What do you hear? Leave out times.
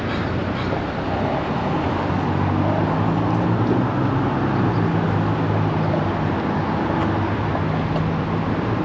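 Construction-site din: a steady low engine hum, typical of heavy machinery running, over a wash of city noise.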